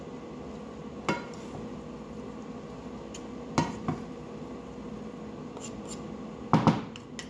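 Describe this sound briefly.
A metal fork and spoon knock and scrape against a frying pan as rice noodles are tossed and mixed in it.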